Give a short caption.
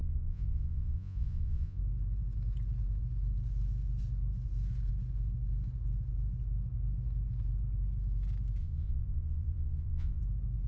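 Steady low rumble of a parked pickup truck idling, heard from inside the closed cab, with faint crinkles of a food wrapper now and then as someone handles and eats a sandwich.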